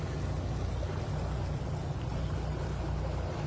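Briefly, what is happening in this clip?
Twin Mercury Verado V12 outboard engines running at low harbour speed: a steady low rumble.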